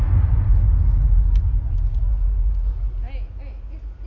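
A loud, deep rumble that fades over the last second or so, with faint voices in the background.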